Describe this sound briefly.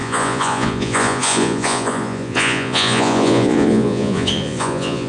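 Table tennis ball clicking sharply and irregularly as it is struck by the paddles and bounces on the table, in play and between points.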